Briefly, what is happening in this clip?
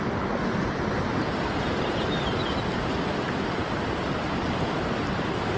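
River water running over boulders, a steady rush.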